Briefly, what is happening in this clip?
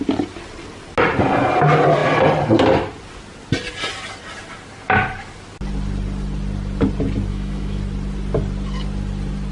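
Kitchen handling sounds of a plastic food storage container: its lid is worked on and clicks shut with a few sharp snaps. Later come light knocks on a wooden cutting board. A low steady hum sits underneath.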